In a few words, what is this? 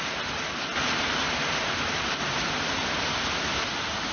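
rain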